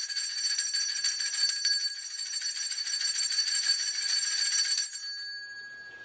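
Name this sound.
hand bell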